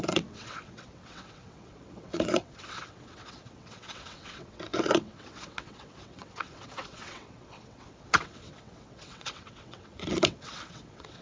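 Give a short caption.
Scissors snipping through layered cloth, cutting slits into the edge of a fabric flower to form petals.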